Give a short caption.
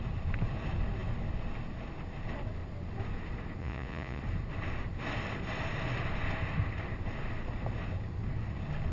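Toyota Tacoma pickup driving down a rocky dirt trail: a low engine rumble under the crunch and rattle of tyres over gravel and stones, with wind buffeting the microphone.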